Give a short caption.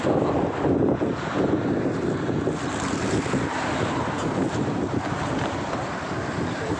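Wind buffeting the microphone, mixed with the steady noise of road traffic passing.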